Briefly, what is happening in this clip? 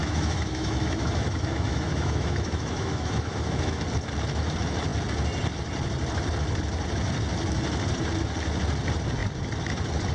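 Studebaker M29C Weasel tracked carrier's six-cylinder flathead engine running as the vehicle drives along, heard from on board.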